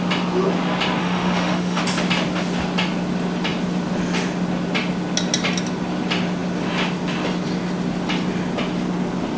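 Light, irregular clicks and scrapes as long tweezers poke and tap moss out of a small clear vial over a plastic tub, over a steady low hum.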